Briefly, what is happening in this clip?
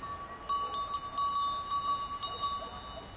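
Sheep bells clanking and ringing in irregular bursts as the sheep move and feed.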